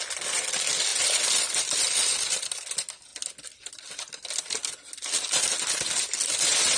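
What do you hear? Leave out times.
Brown paper cooking bag of a frozen crawfish boil crinkling as it is handled and shaken to spread the ingredients inside. It goes in two long bouts of loud crinkling.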